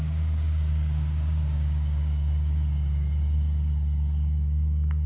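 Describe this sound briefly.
Engines of cars driving slowly past at low revs: a steady, deep, loud exhaust rumble.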